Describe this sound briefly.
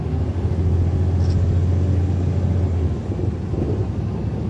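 Caterpillar C13 ACERT diesel engine of a 2009 NABI 40-SFW transit bus, heard from the rear seat with its engine cooling fans running. It hums steadily.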